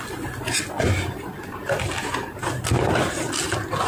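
Cardboard box handling: an inner carton slid out of its printed paper sleeve and its flaps pulled open. A few scattered rustles and scrapes, the loudest about two and a half seconds in.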